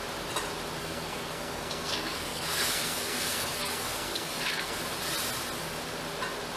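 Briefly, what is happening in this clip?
Gravy simmering and bubbling in a stainless-steel kadai, with short bursts of sizzling as pieces of eggplant and sponge gourd go into the hot pan. A few sharp clinks of a metal spatula against the pan.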